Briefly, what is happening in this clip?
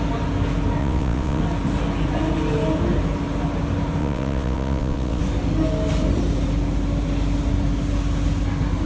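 Running noise heard inside the carriage of an SMRT C151B electric train on the move.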